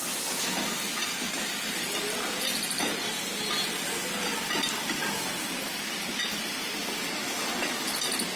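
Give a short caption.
Steel bar clinking against the screw jacks under a house as they are turned to raise it.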